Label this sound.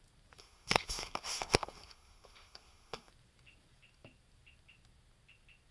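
guinea pig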